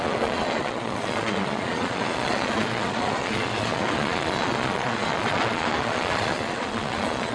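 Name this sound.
freight train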